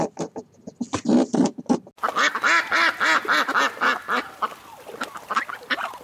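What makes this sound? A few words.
duck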